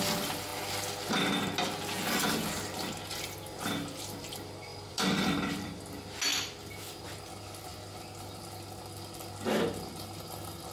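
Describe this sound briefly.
Wooden spoon stirring rice, chicken and tomato sauce in a stainless steel pot, knocking against the pot's side and rim many times.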